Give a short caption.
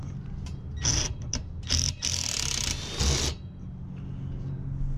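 Cordless drill with a long extension bit run in several short bursts.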